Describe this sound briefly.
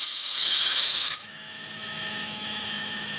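Small brushed DC hobby motor spinning a 3D-printed plastic auger inside a printed plastic barrel.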